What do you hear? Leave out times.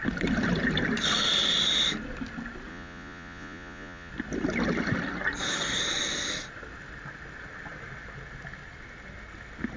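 Scuba diver breathing through a regulator underwater.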